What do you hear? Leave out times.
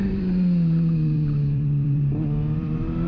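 A Kawasaki ZX-6R's inline-four engine at race pace, heard from onboard the bike.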